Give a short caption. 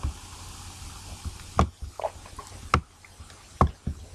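Computer mouse clicking: sharp, irregular clicks, some in quick pairs, as forecast-map frames are stepped through, over a faint low hum.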